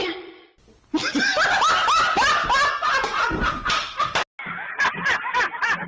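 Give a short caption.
A person laughing hard in quick, repeated bursts, with many sharp hand claps or slaps mixed in.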